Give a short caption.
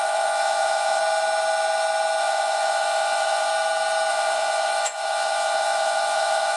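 Old Karger metal lathe running with a steady, high buzzing whine of several tones while a center drill is fed into the spinning stock. A few brief clicks break it.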